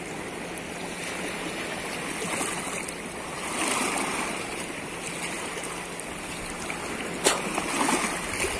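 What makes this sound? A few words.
water splashing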